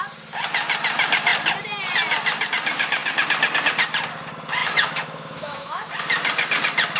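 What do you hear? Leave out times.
Airless paint sprayer at work.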